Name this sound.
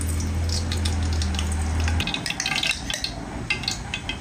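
frying oil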